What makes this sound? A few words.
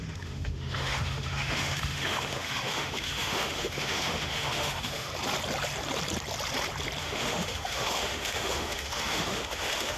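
water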